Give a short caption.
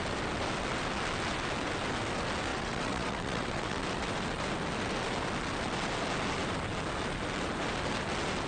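Loud, steady wind rush and road noise from riding a motorcycle, with the engine running underneath.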